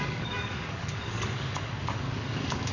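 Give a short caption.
Cleaver chopping roast pork on a thick wooden chopping block: sharp knocks at irregular intervals. Steady street traffic rumbles underneath.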